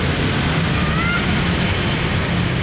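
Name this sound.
kitten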